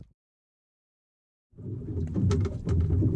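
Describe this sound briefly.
Steady low rumble of boat and wind noise on open water, with scattered knocks and handling bumps.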